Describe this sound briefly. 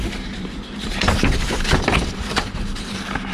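Folded paper instruction leaflet rustling and crackling as it is handled and bent open.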